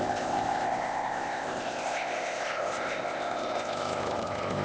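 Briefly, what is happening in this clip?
A pack of vintage racing karts, McCulloch MC49 two-stroke and flathead engines, running at high revs together, several engines overlapping. Their pitch keeps rising and falling as the karts pass, lift off and accelerate around the track.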